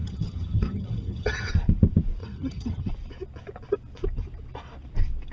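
Breathless, wheezing laughter and panting from people in a car, with knocks from the phone camera being handled.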